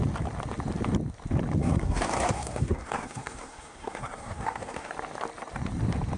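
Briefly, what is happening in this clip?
Mountain bike rolling downhill over loose gravel and stones: tyres crunching and the bike rattling in irregular knocks, under heavy wind rumble on the camera microphone.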